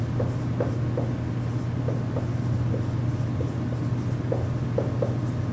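Dry-erase marker writing on a whiteboard: a quick series of short squeaky strokes as words are written, over a steady low hum.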